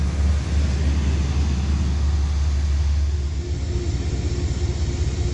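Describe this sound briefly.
Road traffic with transit buses and cars moving, under a steady, heavy low rumble.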